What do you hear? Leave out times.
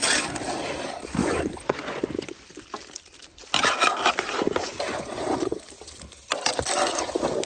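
Food preparation at a table: utensils scraping and clinking against bowls and dishes, with irregular knocks and bursts of handling noise.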